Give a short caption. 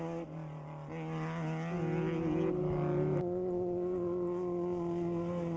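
Engines of off-road race vehicles running at high revs as they pass.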